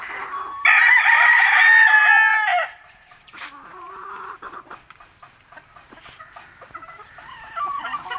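A game rooster crowing once, a loud crow of about two seconds that drops in pitch at its end, with softer clucking around it.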